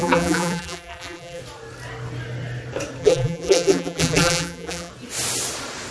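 A few faint knocks and clicks from things being handled, over quiet room tone.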